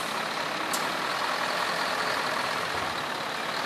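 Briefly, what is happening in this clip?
Scania R500 V8 hooklift truck running as its hook arm pulls and lifts a steel container onto the truck.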